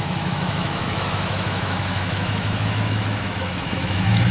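Dodge Ram 1500 pickup's engine running steadily at low revs as the truck creeps along a dirt trail. It gets a little louder about four seconds in as the truck draws alongside.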